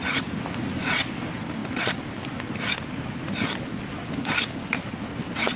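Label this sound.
knife scraping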